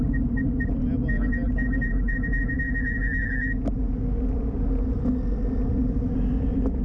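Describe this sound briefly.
Steady, loud road and wind noise from a moving bicycle in car traffic, heaviest at the low end, with cars passing.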